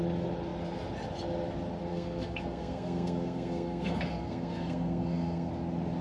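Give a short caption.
Steady low rumble throughout, with a few faint clicks and taps of an oxygen sensor being fitted into the exhaust pipe by hand.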